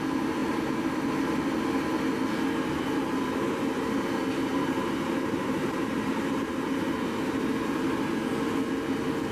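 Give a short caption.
Daewoo Puma 15 CNC slant-bed lathe running with its spindle turning a workpiece: a steady machine whine and hum.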